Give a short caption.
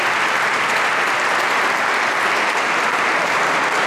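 Audience applauding, a dense, steady patter of many hands clapping that breaks out suddenly, with the long reverberation of a large concrete church.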